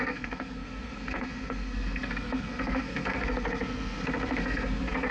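A car running along a road, heard from inside the cabin: a steady engine and road hum under a fast rattling clatter that swells and fades every second or two.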